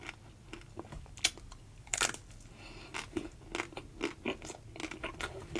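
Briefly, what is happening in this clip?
Bites into a ruby-chocolate-coated ice cream bar.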